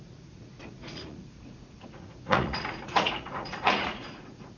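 A door being opened by its round knob: the latch and door give three sharp clicks and knocks, about two and a half, three and four seconds in.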